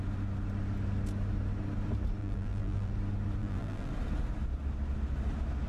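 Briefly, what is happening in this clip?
Mitsubishi Lancer Evolution III's turbocharged 4G63 inline-four accelerating through the gears.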